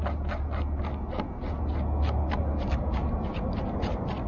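A rubber eraser scrubbing back and forth over fabric covering in short strokes, about four a second, lifting excess glue from the fabric. A steady low hum runs underneath.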